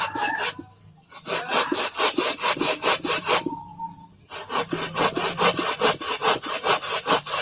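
Fresh coconut rasped by hand on a flat grater, quick even scraping strokes about five a second, with two short breaks about one second and three and a half seconds in.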